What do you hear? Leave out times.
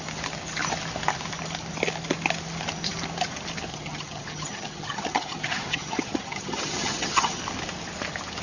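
Collared peccaries moving and feeding at a corn bait pile: a run of irregular sharp clicks and cracks.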